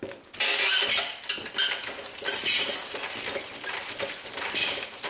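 Metal rattling and clanking from a home-built go-kart trike's steel box-tube frame and coil-spring shocks as it is bounced on its suspension, with a jolt about once a second.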